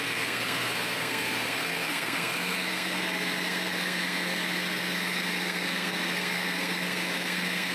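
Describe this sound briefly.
A machine runs steadily and loudly.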